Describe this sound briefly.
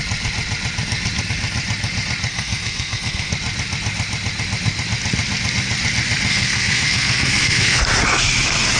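ATV engines running, with a Can-Am 1000 quad's V-twin driving through a water-filled rut.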